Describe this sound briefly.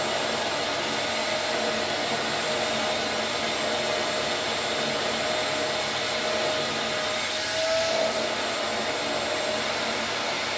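Wet-and-dry vacuum cleaner running steadily, pulling the wrap film down onto the steering-wheel part.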